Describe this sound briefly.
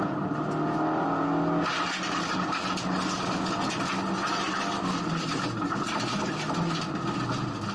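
Race car engine heard from inside the cabin at racing speed, its note repeatedly rising and dropping with gear changes and braking.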